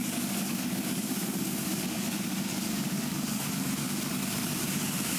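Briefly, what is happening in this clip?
Race-prepared classic Ford Mustang engine idling steadily.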